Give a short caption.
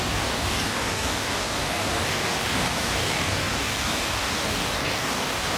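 Steady, unbroken rush of falling water.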